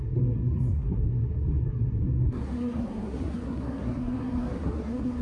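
Car driving up a mountain road heard from inside the cabin, a steady low rumble. About two and a half seconds in it cuts abruptly to a steady hiss with a constant droning tone, like machinery humming.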